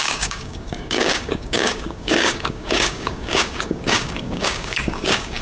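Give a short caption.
Close, wet smacking and licking sounds as a small chihuahua-type dog licks at a woman's lips.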